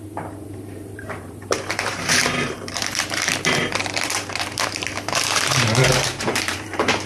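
Plastic candy pouch crinkling as hands tug and work at its top to open it, starting about one and a half seconds in.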